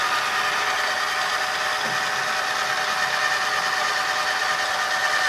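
Xiaomi Mi Robot Vacuum Mop Essential running, its suction fan giving a steady high whine over a hiss while the robot heads back to its charging dock.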